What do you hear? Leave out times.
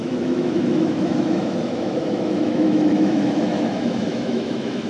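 SBB Ae 4/7 electric locomotive pulling a train of old passenger coaches away, with a humming drive and a faint rising whine as it gathers speed.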